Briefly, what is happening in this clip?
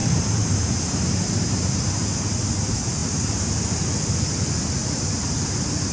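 Steady noise with no distinct events: wind rumbling and fluttering on the microphone under a constant high hiss.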